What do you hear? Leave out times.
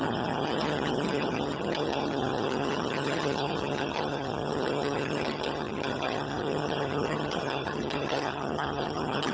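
Diesel locomotive horn blowing for a level crossing.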